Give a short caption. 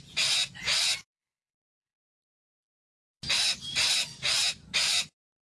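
Red-breasted parakeet calling.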